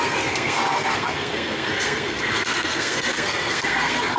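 Kitchen knife cutting through a crisp fried mughlai paratha on a wooden chopping board: a few light crunches and scrapes of the blade.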